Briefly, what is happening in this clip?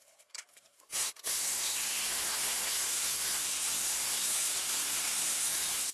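Cordless drill spinning a step drill bit (unibit), hogging out a small pilot hole in a metal frame tube to about 3/4 inch.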